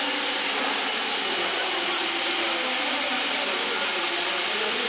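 Steam locomotive letting off steam: a steady hiss that holds at one level, with faint voices under it.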